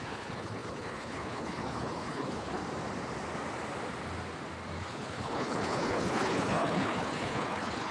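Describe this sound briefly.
Small ocean waves breaking and washing up a sandy beach.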